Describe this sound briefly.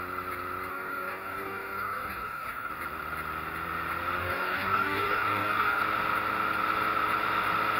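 Street motorcycle engine pulling up through the gears.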